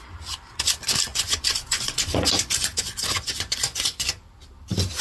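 A deck of playing cards being shuffled and handled by hand: a quick run of crisp card snaps and flicks for about three and a half seconds, then a few more near the end.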